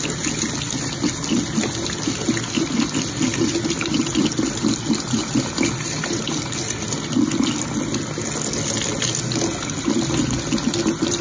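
Kitchen tap running water onto basmati rice in a stainless steel mesh strainer over a stainless steel sink, rinsing the extra starch off the grains. A steady splashing stream that cuts off suddenly near the end.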